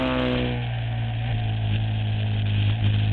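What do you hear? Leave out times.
Aprilia SXV supermoto's V-twin engine running hard on track, heard from onboard.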